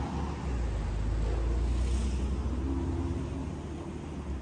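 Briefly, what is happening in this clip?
Road traffic going by.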